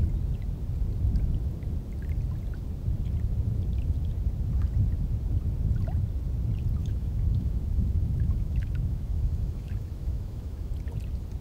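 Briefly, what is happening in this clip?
Small lake waves lapping against a granite shoreline, a steady low rumble with faint scattered ticks.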